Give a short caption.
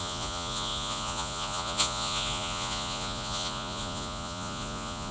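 HO-scale Auscision Tangara model train running on the layout track.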